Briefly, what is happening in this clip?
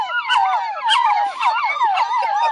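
A litter of puppies howling together: many high, wavering howls overlapping and rising and falling in pitch without a break.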